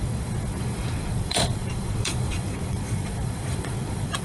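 A sharp plastic click about one and a half seconds in, then a lighter click about half a second later: the brush cap of a bottle of quick-setting liquid plastic cement being put back on its bottle.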